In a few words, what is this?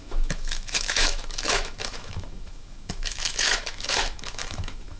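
card pack wrapper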